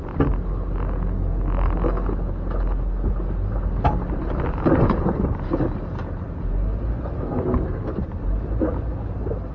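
Jeep Wrangler engine running with a low, steady rumble as it crawls over a rocky trail, with scattered knocks and crunches from the tyres and body on rock.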